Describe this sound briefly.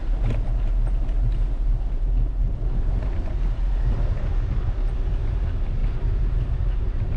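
Steady low rumble of wind and road noise while riding a bicycle through city streets, with scattered clicks and knocks.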